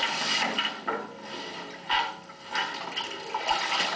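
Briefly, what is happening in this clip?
Water splashing and sloshing irregularly in a metal drum as a person moves in it and reaches into the water, loud throughout. It is heard from a film soundtrack playing over a screening room's speakers.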